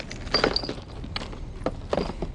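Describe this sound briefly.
Fishing tackle being handled on the ground: irregular clicks, taps and rustles of plastic tackle cases and packets.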